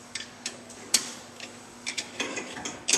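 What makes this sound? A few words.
rotary tool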